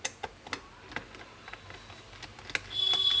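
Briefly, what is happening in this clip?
Small screwdriver backing screws out of a laptop's plastic base, with scattered light clicks and ticks of the driver and screws over a low steady background rumble.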